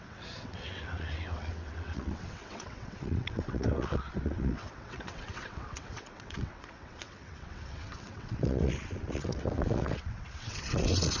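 Wind gusting on the microphone in irregular low rumbles, with a few faint knocks.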